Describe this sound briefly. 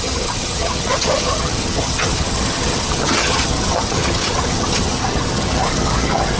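Soaked cedar planks knocking onto the hot grates of a lit propane gas grill.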